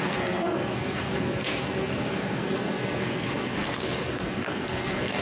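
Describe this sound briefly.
An engine or machine running steadily, with several sharp knocks and clacks over it.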